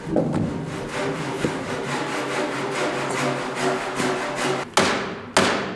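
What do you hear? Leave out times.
Hand woodworking on timber beams: scraping and rubbing strokes on the wood with short knocks.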